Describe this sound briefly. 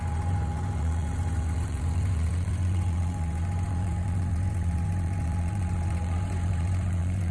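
An abra water taxi's diesel engine running with a steady low drone, heard from on board the wooden boat.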